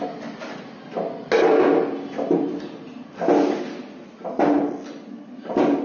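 Heavy steel parts knocking and scraping on a steel press bed: a motorcycle crank half and its support block being shifted into place under a hydraulic press. There are about four separate clanks, each ringing briefly.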